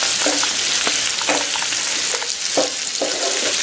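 Sliced capsicum, onion and garlic sizzling in hot sunflower oil in a nonstick frying pan, stirred with a wooden spatula that scrapes across the pan about once a second.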